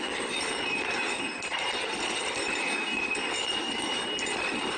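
Cups being slid and shuffled across a hard tabletop: a steady scraping with scattered clinks and knocks as they bump, part of a hide-the-treat shell game.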